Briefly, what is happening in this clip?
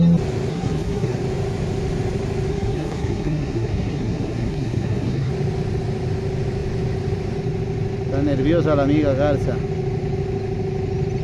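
Boat motor throttling up.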